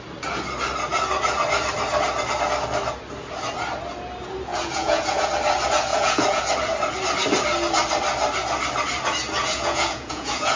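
Wire balloon whisk scraping and rubbing fast against a nonstick frying pan, whisking thick white sauce of butter, flour and milk. A single knock comes at the very start, and the scraping stops for about a second and a half around two and a half seconds in, then carries on steadily.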